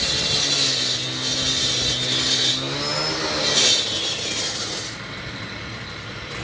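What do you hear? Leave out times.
Gas-powered concrete saw cutting pavement: a loud engine note under a high, hissing blade noise.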